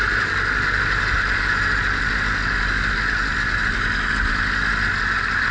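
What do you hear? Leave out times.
Outboard motor of an inflatable rescue boat idling steadily, under a steady hiss.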